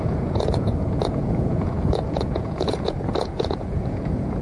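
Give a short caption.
Mountain bike riding down a leaf-covered dirt singletrack: tyres crunching over dry leaves and earth, with constant sharp rattling and knocking from the bike over bumps.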